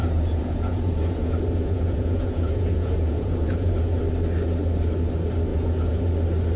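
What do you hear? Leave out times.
A steady low hum, with a few faint cuts and scrapes of a rough-out carving knife on a small block of wood.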